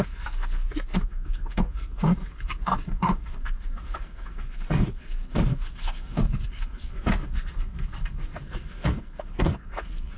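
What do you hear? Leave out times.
Metal food cans set down one after another on wire pantry shelving.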